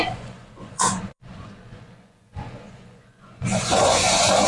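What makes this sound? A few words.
frying food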